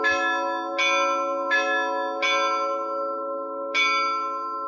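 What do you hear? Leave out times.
Russian Orthodox church bells ringing a water-blessing perezvon (vodosvyatny perezvon).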